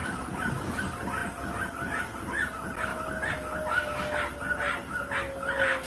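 Hotpoint NSWR843C washing machine tumbling a wet load during the wash, with a low rumble of the drum and a thin motor whine that slowly falls in pitch, over wavering high squeaky chirps.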